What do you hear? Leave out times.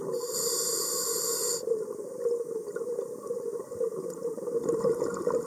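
Scuba diver breathing through a regulator, heard from inside an underwater camera housing.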